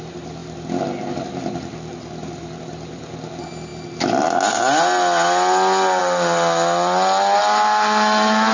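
Fiat Punto's 2.0-litre 16-valve engine idling at a hillclimb start, with a short rev about half a second in. About four seconds in it suddenly goes loud as the car launches, the engine note rising and then held high and wavering as it pulls away at full throttle.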